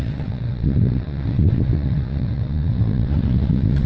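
Wind buffeting the microphone outdoors: an uneven low rumble with no steady tone.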